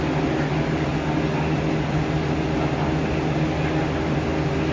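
Electric fan running: a steady hum with an even airy hiss.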